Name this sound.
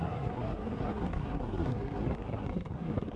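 motorcycle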